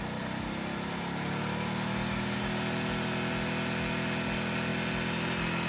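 Honda CB175 parallel-twin engine revving up from idle over about two seconds, then held steady at around 5,000 rpm.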